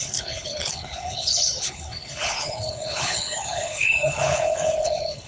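Birds chirping in the background with a low, intermittent cooing, over soft rustling as a hand rubs damp rice flour in a steel bowl.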